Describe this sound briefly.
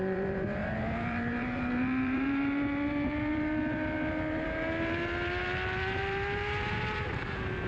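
Honda CBR1000RR Fireblade's inline-four through a Leo Vince aftermarket exhaust, heard raw from onboard: running at low, steady revs.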